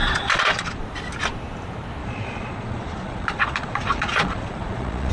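Light metallic clinks of steel sockets and hand tools being handled while a larger socket is picked for a swing-arm airbag bolt: a small cluster about half a second in and a looser run of clinks around three to four seconds in.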